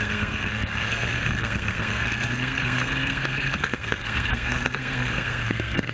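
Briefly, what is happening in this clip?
Superkart's 250cc two-stroke engine running at speed, heard from on board: the engine note climbs under acceleration and drops back several times as the driver lifts and gets back on the throttle around the lap.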